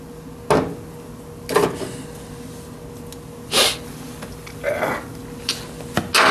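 Short, scattered handling noises: clicks, clunks and rustles of hand tools and wiring parts being moved, about seven in all, with the loudest pair close together near the end.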